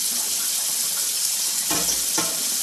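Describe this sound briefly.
Kitchen tap running steadily into the sink.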